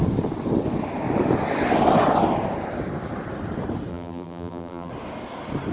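Highway traffic with wind buffeting the microphone; a vehicle passes, loudest about one and a half seconds in, then fades.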